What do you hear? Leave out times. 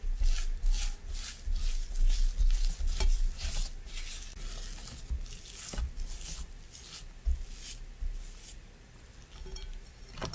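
Silicone spatula stirring and pressing crumbly cookie dough in a glass bowl, with scraping and soft knocks against the bowl.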